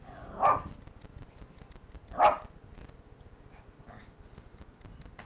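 Small dog barking: two sharp barks about two seconds apart, then a fainter one.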